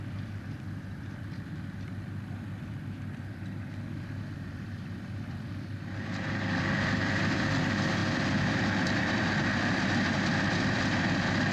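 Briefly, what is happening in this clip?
Schlüter tractor's diesel engine running steadily during sugar beet harvesting.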